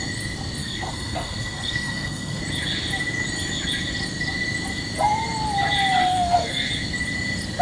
Iruhin East, Tagaytay, Cavite, Filippinerna - Tagaytay Iruhin East Valley #1
Sounds captured just before midnight by the valley along Calamba Road between Tagaytay Picnic Grove and People´s Park in the Sky. Birds, insects, lizards along with occasionally some tricycles, motorbikes and dogs barking. WLD 2016